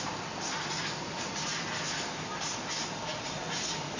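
Marker pen writing on a whiteboard: a run of faint, short strokes, two or three a second.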